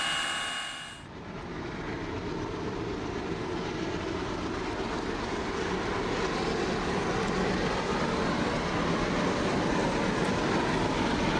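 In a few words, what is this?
train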